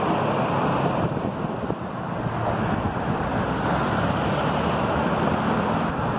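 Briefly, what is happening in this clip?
Kankakee River in flood: fast brown floodwater rushing and churning white against a concrete floodwall, a steady loud rush of water. Wind buffets the microphone.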